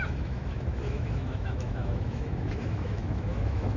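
Steady low rumble of wind buffeting the camera's microphone while walking outdoors.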